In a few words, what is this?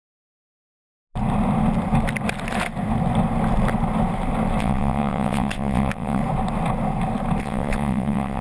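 whitewater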